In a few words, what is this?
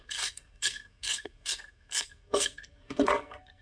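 hand tool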